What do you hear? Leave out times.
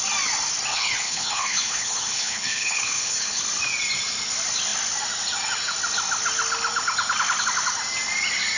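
Outdoor birdsong: assorted short bird calls and downward-sweeping cries.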